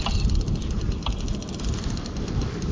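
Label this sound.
fishing reel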